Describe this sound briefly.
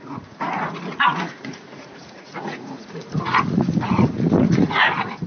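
Young puppies play-fighting, giving short sharp yaps and barks.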